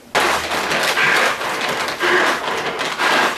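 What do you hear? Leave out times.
A man breathing hard and fast into a paper bag.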